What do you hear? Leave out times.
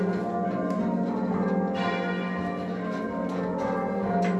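A ring of church bells rung full-circle on ropes, fully muffled so the strikes sound dull, with the tenor left open at backstroke so it rings out clearly every other pull. This is the half-open muffled ringing used for mourning.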